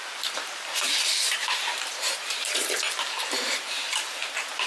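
Metal cookware and utensils clinking and knocking, scattered sharp clicks, with a short hiss about a second in.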